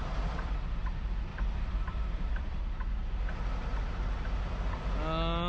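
Diesel engine of a Kenworth T680 semi truck running at low speed, heard from inside the cab while the truck creeps into a parking spot. A short hum comes near the end.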